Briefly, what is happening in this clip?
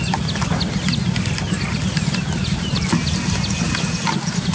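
A goat cropping grass close up: many short sharp tearing and chewing clicks over a steady low rumble.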